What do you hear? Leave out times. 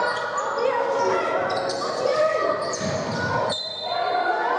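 A basketball bouncing on a hardwood court in a large gym hall, several sharp bounces over the stretch, under the calls and shouts of players and coaches during play.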